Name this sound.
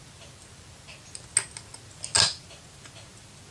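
watch movement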